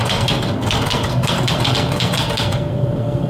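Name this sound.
keyboard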